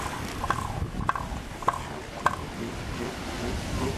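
Bull northern elephant seal giving its rhythmic clap-threat call to warn off rival males: about five sharp, evenly spaced pulses, a little under two a second, over a steady rumble of wind and surf.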